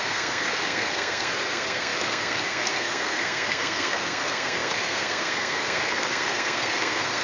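Heavy rain falling steadily, with water running off a roof eave.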